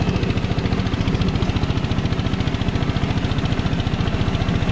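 Eicher 241 tractor's single-cylinder air-cooled diesel engine running steadily under load while pulling a 14-disc harrow, heard close up from the driver's seat. It makes an even, rapid beat of firing pulses.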